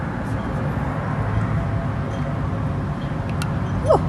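Steady low outdoor background rumble, like distant traffic or wind on the microphone, with a faint tick or two and no distinct splash.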